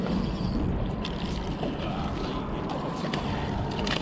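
Wind buffeting the microphone over water washing against shore rocks, with a hooked fish splashing in the shallows near the end.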